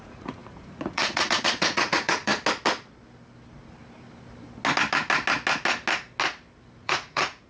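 Lasko 3542 Cyclone 20-inch fan's tilt mechanism clicking through its detents as the fan head is tilted by hand: a rapid run of about a dozen sharp clicks, a second run of about nine, then two more near the end.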